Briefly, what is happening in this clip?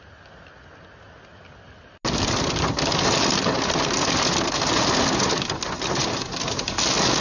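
Wind-driven heavy rainstorm.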